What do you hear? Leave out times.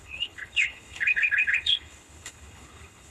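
Songbirds chirping in the garden trees.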